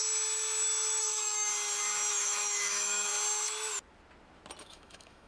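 Small handheld rotary tool running at speed with a steady high whine while drilling a hole through a thin steel feeler-gauge blade clamped in a vise; it stops abruptly about three and a half seconds in. A few faint clicks follow.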